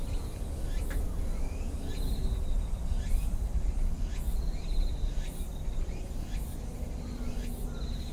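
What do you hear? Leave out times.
Outdoor ambience.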